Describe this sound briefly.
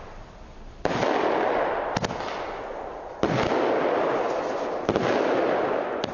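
Single-shot firework tubes going off one after another.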